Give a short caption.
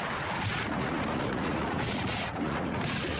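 Heavy wind buffeting the microphone of a motorcycle moving at speed, a loud, unbroken rush with gusty surges, with the bike's engine running beneath it.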